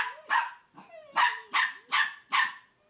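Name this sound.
dog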